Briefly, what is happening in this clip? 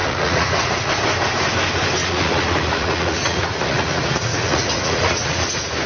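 Freight train's cars rolling past, a steady, loud rumble of steel wheels on rail.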